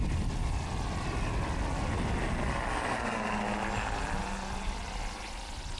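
E-flite T-28 Trojan electric model plane flying past overhead, its motor and propeller whining with a pitch that shifts as it passes, about three and a half seconds in.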